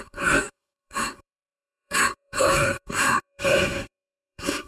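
A woman's painful breathing: short, ragged gasps and shaky breaths in uneven bursts, some with a slight voiced catch.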